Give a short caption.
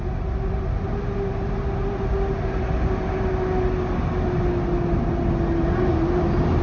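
Steady drone of idling vehicle engines and city traffic, heard while stopped at a red light.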